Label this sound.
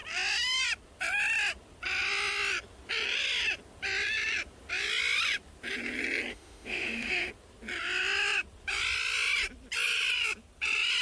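animal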